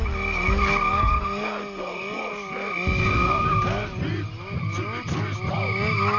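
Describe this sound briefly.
Sport motorcycle engine held high in revs while the rear tyre squeals on concrete through tight stunt circles.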